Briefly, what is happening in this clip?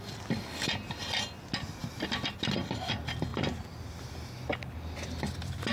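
Irregular metallic clicks and clinks of a wrench and socket tightening the propeller nut on a Mercury outboard's Flo Torq II hub, the nut being brought up to its 55 lb-ft torque setting.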